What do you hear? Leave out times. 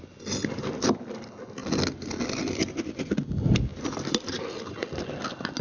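A knife is drawn repeatedly along a straight edge, cutting through an asphalt shingle in a series of scraping strokes, with the shingle rustling as it is handled.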